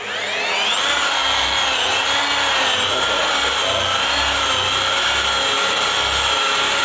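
Electric rotary polisher starting up, its motor whine rising to full speed in about a second, then running steadily with the pad working a fibreglass gel coat surface.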